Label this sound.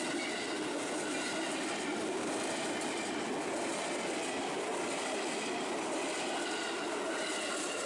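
electric train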